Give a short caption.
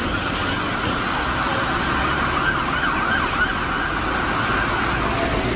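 Busy city road traffic: cars, vans and buses running past steadily.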